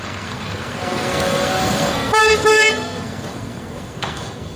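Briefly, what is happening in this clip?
A Smart fortwo city car drives past, its engine and tyre noise growing louder.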